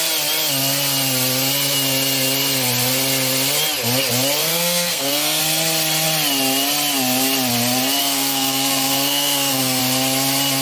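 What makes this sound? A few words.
chainsaw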